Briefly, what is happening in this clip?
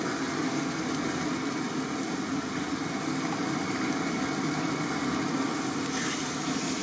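Masala for a fish curry (chilli powder and onion paste in oil) frying and sizzling in a large aluminium pot, with a spoon stirring and now and then knocking against the pot's side.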